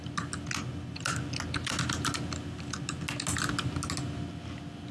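Typing on a computer keyboard: a quick, irregular run of faint key clicks that stops about four seconds in.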